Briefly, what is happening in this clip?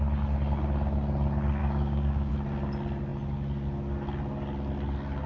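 Cessna 172 Skyhawk's piston engine and propeller droning overhead in a flyby.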